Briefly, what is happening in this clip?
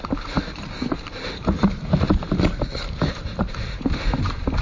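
Footsteps of a person running over dirt, twigs and leaf litter, with gear and the body-worn camera jostling: a run of irregular crunches and knocks over a low rumble.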